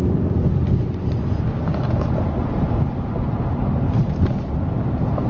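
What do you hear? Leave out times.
Steady low road and tyre rumble of a moving car, heard inside the cabin.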